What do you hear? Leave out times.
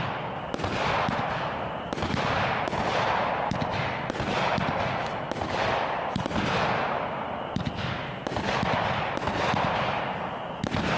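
Smoking Alien 'Ganja Club' 500-gram, 30-shot firework cake firing a steady volley.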